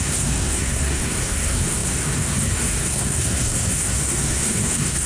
Châtillon-sur-Seine, France - Storm
During this evening, it's an hot and threatening athmosphere. A violent storm is brewing on the horizon. There's a lot of locusts and mosquitoes. During this night, we had 7 dangerous storms, whose 2 were enormous, and 2 storms again in the morning. Exhausting !